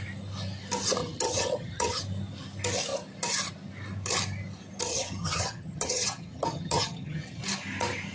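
A long metal spatula scraping and stirring red amaranth greens and poppy seeds around a metal kadai, in irregular strokes about one or two a second, with a few sharp clinks of metal on metal.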